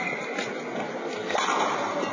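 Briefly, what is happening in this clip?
Badminton rackets striking a shuttlecock in a practice rally: about eight sharp cracks at irregular intervals.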